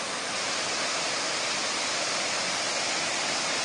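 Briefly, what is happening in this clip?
Water of a shallow forest stream rushing over rocks in small cascades, a steady hiss that grows slowly louder.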